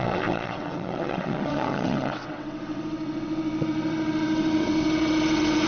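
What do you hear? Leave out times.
Electric SAB Goblin 700 RC helicopter, driven by an Align 750MX brushless motor: the rotor and motor sound surges and varies in aerobatic flight.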